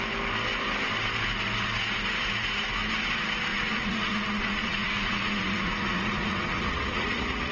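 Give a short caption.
1972 Honda CB350's parallel-twin engine at racing speed, heard from the rider's helmet under steady wind rush, its pitch climbing and dropping with throttle and gearchanges.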